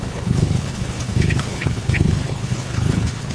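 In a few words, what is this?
cat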